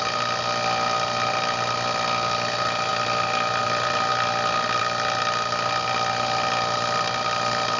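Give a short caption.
Refrigeration vacuum pump running steadily while it evacuates an HVAC system at a deep vacuum of about 475 microns, an even mechanical drone with several steady tones.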